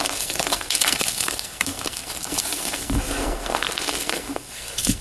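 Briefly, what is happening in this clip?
Dyed gym chalk being crushed and crumbled by hand: a continuous dry crunching and crackling with frequent sharp snaps.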